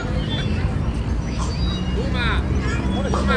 Parque Micaela Bastidas - playground on a sunday afternoon in wintertime
Children and families play in a playground on a brisk, partly cloudy Sunday afternoon in winter. On one side, kids line up to slide down a zip line, their parents running after them. On the other side, a typical playground. Recorded from a bench on the path, using a Sennheiser AMBEO VR (ambisonic) and rendered to binaural using KU100 HRTF.
Argentina